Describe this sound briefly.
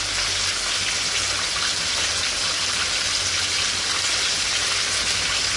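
Mutton pieces sizzling in hot oil in a karahi.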